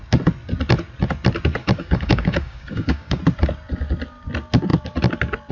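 Typing on a computer keyboard: a rapid, uneven run of key clicks.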